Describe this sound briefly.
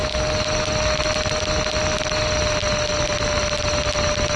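Cockpit headset and radio audio with no one talking.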